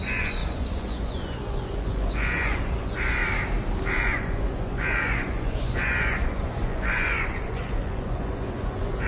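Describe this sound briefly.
House crow cawing in runs of two to five short, harsh caws.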